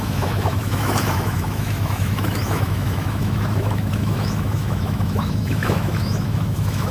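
A steady low motor-like hum, with faint short high chirps every second or two.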